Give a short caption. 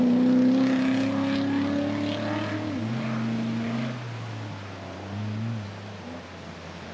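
Land Rover-based comp safari race 4x4 engine revving hard and changing gear on a dirt course, its pitch climbing and dropping again and again.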